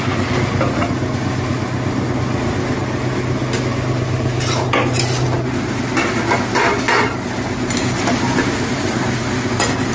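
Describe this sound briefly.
Chopped eggplant, pumpkin and drumstick pieces sizzling in a kadai while a metal spatula stirs and scrapes them, with a few sharper knocks of the spatula on the pan.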